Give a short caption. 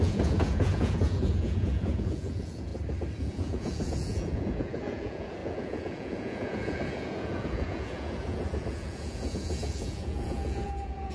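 Freight train's hopper cars rolling past at close range.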